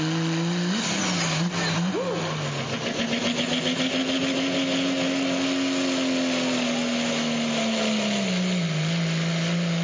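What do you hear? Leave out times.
Diesel pickup trucks at full throttle dragging a weighted pulling sled, one after the other. Each engine holds a steady high-revving note that sags in pitch a few times and recovers.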